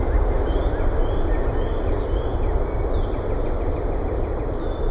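Steady outdoor background noise with a strong low rumble, and faint songbirds chirping over it.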